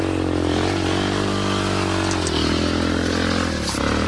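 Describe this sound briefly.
ATV engine revved hard again and again, its pitch swinging up and down quickly as the quad works to back out of deep snow.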